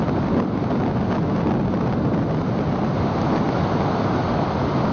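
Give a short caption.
Wind buffeting the microphone, a steady low rumble, over the rush of surf on the beach.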